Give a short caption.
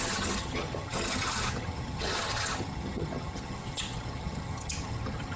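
A person breathing softly through the nose after a sip of red wine.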